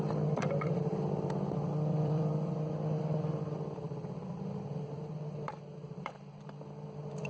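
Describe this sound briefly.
Wooden baton knocking on the back of a small hatchet multi-tool's head, driving the blade down into a block of firewood to split it.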